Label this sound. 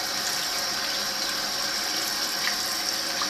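water tap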